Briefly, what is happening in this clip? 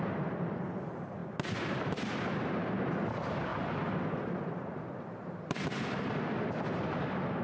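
Aerial firework shells bursting in a professional display.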